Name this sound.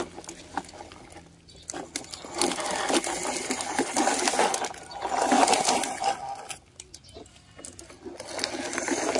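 toy truck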